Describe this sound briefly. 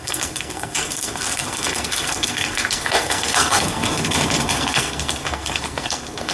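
Bakugan toy box packaging being handled and opened: scattered crinkling and a few sharp clicks.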